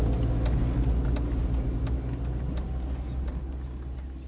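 A car's low engine and road rumble heard from inside the cabin, with a regular ticking about two to three times a second. It all fades away over the last two seconds, and a few faint high chirps come near the end.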